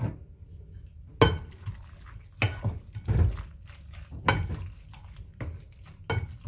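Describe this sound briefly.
Wooden spoons knocking and scraping against a glass mixing bowl while eggs are stirred into a mixture of cooked leeks and vegetables.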